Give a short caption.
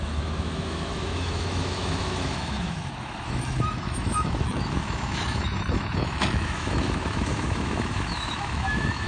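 2009 Autocar Autoreach automated side-loader garbage truck at work.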